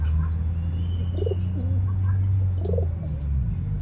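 Rock pigeon cooing, two short low warbling coos about a second and a half apart, with small high bird chirps. A loud steady low hum runs underneath and drops away near the end.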